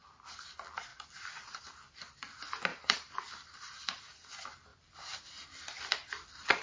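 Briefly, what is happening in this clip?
Sock-loop fabric strips and the cut strips of a thin plastic cup rubbing and crinkling under the fingers as the loops are woven in and pressed down.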